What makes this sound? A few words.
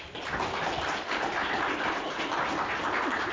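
applause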